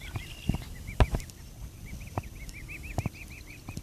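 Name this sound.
knocks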